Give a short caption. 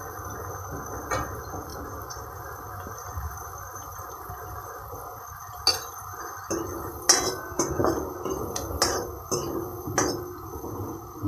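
Lightly boiled green peas frying gently in oil and butter in a metal kadhai.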